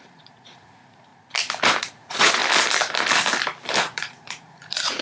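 Crinkly plastic snack packaging crumpled and handled, a dense irregular crackling that starts about one and a half seconds in and stops shortly before the end.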